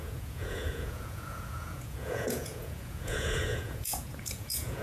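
Mostly quiet room tone with soft breathing. About four seconds in comes one sharp click, then two lighter ones, as small plastic model-kit parts are set down on a hard surface.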